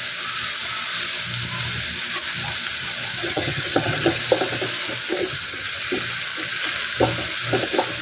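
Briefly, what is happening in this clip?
Chopped red onion and garlic sizzling steadily in hot oil in a frying pan, stirred with a wooden spatula that scrapes and knocks against the pan again and again.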